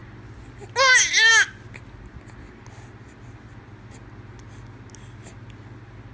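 Baby's high-pitched vocal sound, two quick syllables that each rise and fall in pitch, about half a second in.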